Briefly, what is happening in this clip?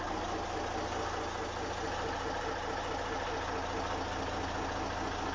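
Yamaha MD201KHY inboard marine diesel engine running steadily.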